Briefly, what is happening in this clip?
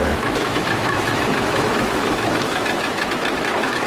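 Boat motor idling with a rapid, even knocking pulse over a steady wash of noise.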